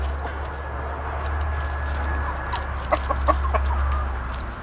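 Chickens clucking while feeding, with a quick run of short clucks about three seconds in, over a steady low rumble.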